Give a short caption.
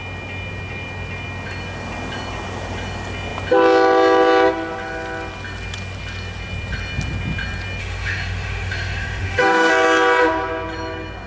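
Commuter train's horn sounding the grade-crossing signal, long, long, short, long, over a low diesel rumble that grows louder as the train nears, with crossing bells ringing at a steady beat.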